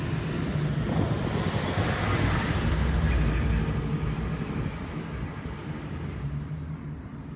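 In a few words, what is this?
traffic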